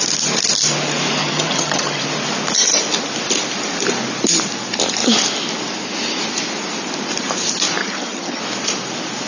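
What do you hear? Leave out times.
Hands working cardboard and clear packing tape: scattered rustles, crinkles and short sharp crackles.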